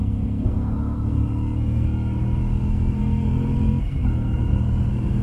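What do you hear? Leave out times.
A Moto Guzzi V7 III Stone's air-cooled transverse V-twin pulls under acceleration on the road, its pitch climbing steadily.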